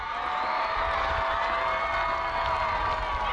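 Stadium crowd cheering and whooping, many voices overlapping and swelling about half a second in, with a low wind rumble on the microphone.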